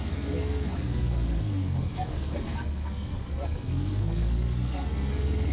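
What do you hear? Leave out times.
MAN 18.240 bus's diesel engine heard from inside the saloon while driving.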